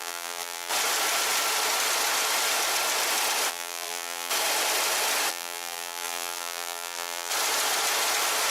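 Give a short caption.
Kubota ARN460 rice combine harvesting, its diesel engine and threshing machinery running steadily under load as a loud continuous drone with a faint steady whine.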